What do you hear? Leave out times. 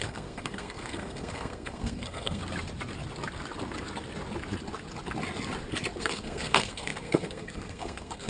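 Hungarian Mangalica pigs feeding and rooting in a dirt pen: a faint, irregular run of crunching, chewing and snuffling on food scraps and soil.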